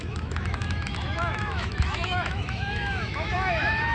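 Several high voices of players and spectators shouting and calling out over one another on a soccer field, getting louder toward the end, with a few sharp clicks near the start and a steady low rumble underneath.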